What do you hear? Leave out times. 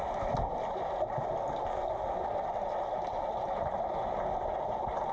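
Underwater sound of a swimming pool picked up through a submerged camera's housing: a steady muffled rushing, with a few dull thumps and bubbling from players swimming and grappling nearby.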